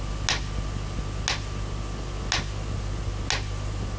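Pyramid-shaped clockwork metronome ticking at about one tick a second, four sharp ticks in all.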